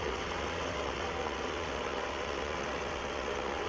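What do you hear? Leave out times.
Heavy diesel earthmoving machinery running steadily.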